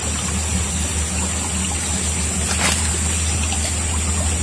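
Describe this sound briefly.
Small forest stream trickling, with a steady high-pitched drone above it.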